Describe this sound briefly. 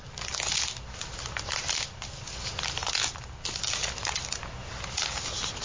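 Plastic sleeve pages of a CD binder crinkling and flapping as they are flipped through by hand.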